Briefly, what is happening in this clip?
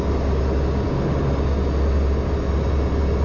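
Cessna 208 Grand Caravan's Pratt & Whitney PT6A turboprop engine and propeller droning steadily while taxiing, heard from inside the cabin.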